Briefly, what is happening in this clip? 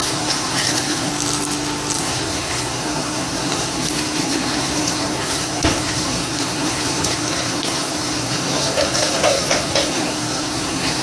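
Close-mic'd chewing of crisp lettuce.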